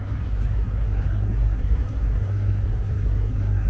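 Steady low rumble of street traffic, with general outdoor city noise above it.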